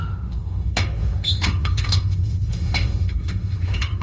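Scattered light metallic clicks and clinks of a screwdriver prying at the spring clip of a VW Golf Plus front brake caliper, working the brake-pad retaining clip free, over a steady low rumble.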